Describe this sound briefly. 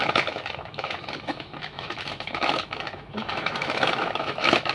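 A plastic snack bag crinkling as it is handled, a rapid, uneven run of crackles.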